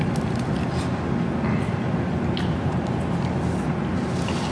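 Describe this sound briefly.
Two people chewing chicken wings, with faint, scattered soft wet clicks and smacks over a steady room hum.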